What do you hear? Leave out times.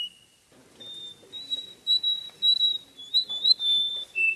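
Saffron finch singing.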